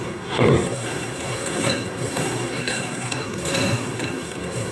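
Raw peanuts clicking and rustling against a glass bowl as a hand stirs them into a thick spice batter, with one sharp knock about half a second in and a few lighter clicks after it.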